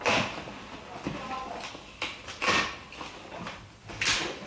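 A cardboard shipping box being torn open by hand, its taped flaps pulled apart. There are three short tearing sounds, with quieter rustling and scraping of cardboard and packing material between them.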